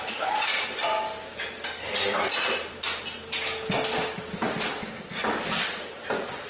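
Irregular metallic clicks, knocks and rattles as a deer carcass is hoisted on a truck strap slung from an aluminium ladder, the ladder shifting and knocking under the load.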